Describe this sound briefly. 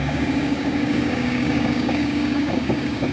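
Nissan off-roader's engine running under load as it tows a board across grass on a rope.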